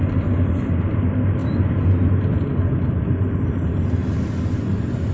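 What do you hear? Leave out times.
Steady low rumble of a moving vehicle's engine and tyres on the road, heard from inside the cabin.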